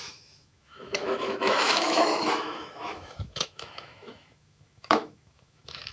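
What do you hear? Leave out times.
Plastic Poké Ball figure stands being handled, slid and set down on a wooden table.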